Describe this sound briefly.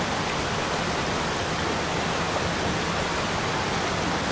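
Mountain waterfall pouring over rocks: a steady, even rush of falling water.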